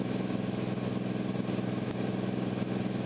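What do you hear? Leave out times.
Cirrus SR22T's turbocharged six-cylinder engine and propeller droning steadily in the cabin at climb power, a constant low hum with no change in pitch.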